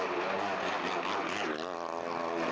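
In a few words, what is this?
motorcycle engine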